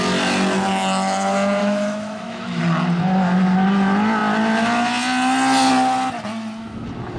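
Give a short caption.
Rally cars driven hard past the spectators one after another, each engine revving high, the note climbing through a gear and dropping at each shift.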